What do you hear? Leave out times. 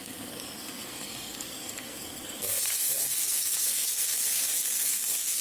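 Smallmouth bass fillets frying in oil in a skillet on a propane camp stove, with a steady sizzle.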